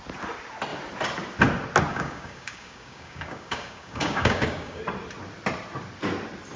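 Irregular knocks and clatters, with the loudest thumps about one and a half to two seconds in.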